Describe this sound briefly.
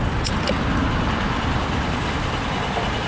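City street traffic, with cars passing and a steady low rumble.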